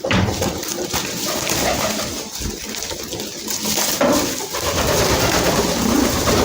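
Domestic pigeons cooing close by, a low wavering murmur, with two short sharp sounds, about half a second in and again around four seconds in.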